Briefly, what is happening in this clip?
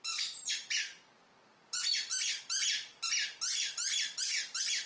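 Squeaky tennis ball toy squeaking over and over as a French bulldog chews it.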